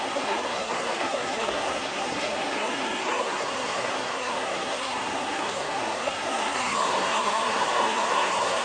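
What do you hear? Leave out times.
LL-306 (X500) robot vacuum cleaner running.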